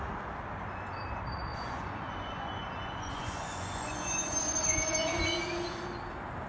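Amtrak passenger train's coaches rolling past on the track with a steady rumble. About halfway through, the wheels squeal with several thin whining tones, which are the loudest part, before settling back to the rumble.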